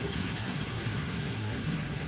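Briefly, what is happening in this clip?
Suzuki GS650G Katana's air-cooled inline-four engine idling steadily.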